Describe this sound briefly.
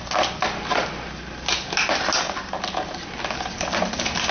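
Clear plastic cup lids and a cardboard fries box being handled and pressed together on a straw axle: irregular crackles and clicks.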